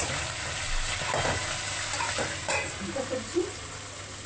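Chopped green vegetables sizzling as they are stir-fried in a metal kadhai, with the stirring utensil clicking against the pan three times. The sizzle gets a little quieter after about three seconds.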